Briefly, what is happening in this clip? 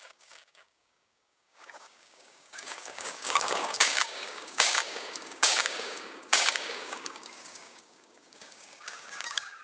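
A flock of wild geese honking loudly, many short calls overlapping.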